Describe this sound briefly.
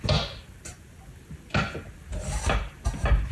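Light knocks and rubbing from painting materials being handled on a work surface.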